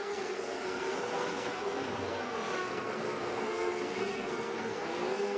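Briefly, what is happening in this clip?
A field of Super 600 micro sprint cars racing on a dirt oval, their high-revving 600cc motorcycle engines running together in a loud, continuous engine note whose pitch wavers up and down.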